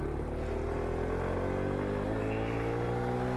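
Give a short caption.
X-Pro Vader 125cc motorcycle's single-cylinder four-stroke engine running while ridden.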